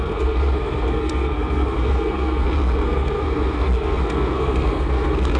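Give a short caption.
Ride noise from a bicycle in city traffic: a steady low rumble of wind on the bike-mounted microphone over the hum of nearby car engines and tyres, with a few sharp clicks or rattles from the bike.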